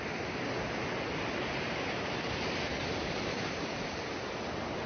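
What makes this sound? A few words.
sea waves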